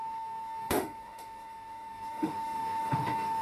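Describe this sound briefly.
Belt-driven mechanical forging hammer (power hammer).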